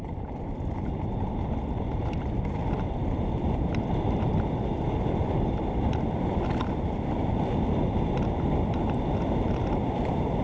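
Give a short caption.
Wind rushing over a helmet-mounted camera's microphone as a mountain bike picks up speed downhill, mixed with the rumble of the bike over the dirt trail.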